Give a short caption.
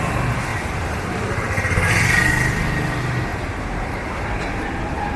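Street traffic.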